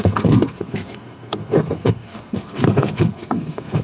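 Irregular clicks, knocks and rustling from things being handled around the plastic trim of a car's trunk, the loudest knock about half a second in.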